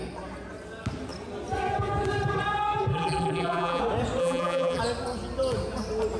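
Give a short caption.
Basketball bouncing on a concrete court during play, with players and onlookers shouting and talking over it.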